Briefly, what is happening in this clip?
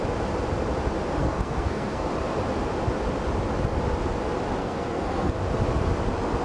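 Heavy wind noise buffeting the microphone of a helmet camera on a moving motor scooter, with the scooter's engine faintly audible beneath as a hum that wavers in pitch.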